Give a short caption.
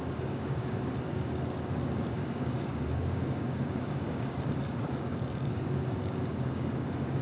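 A car driving.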